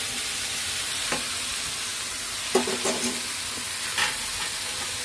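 Cauliflower and potato pieces sizzling in oil in a metal wok, with a steady frying hiss, while a spatula stirs them. The spatula scrapes against the pan a few times.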